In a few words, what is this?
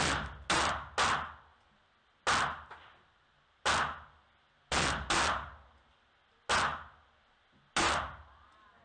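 pistol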